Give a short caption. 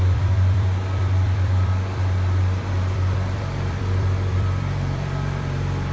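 Articulating boom lift running.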